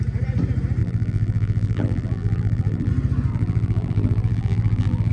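A motor engine running steadily with an even, fast low throb, with faint voices behind it.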